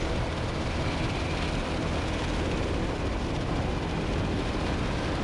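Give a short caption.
Motor scooter on the move: a steady, loud rumble of engine and road noise, with a faint wavering whine above it.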